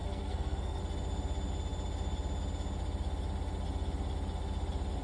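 A steady low hum with a fast, even flutter over a faint hiss.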